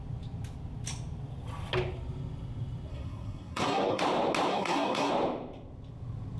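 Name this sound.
gunshot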